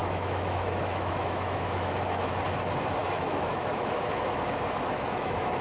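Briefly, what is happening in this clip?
Nankai 2000 series electric train, with Hitachi early GTO-VVVF inverter drive, running at speed and heard from inside the car: a steady rumble of wheels on the rails over a low steady hum.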